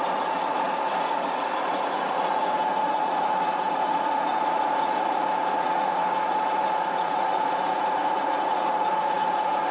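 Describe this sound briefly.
Engine lathe running steadily with a high, steady whine as a spinning wooden blank is turned with a single-point cutting tool.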